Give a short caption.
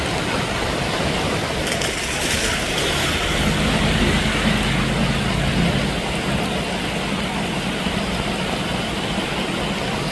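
Swollen floodwater rushing steadily down a concrete drainage channel, heard as a constant noisy rush.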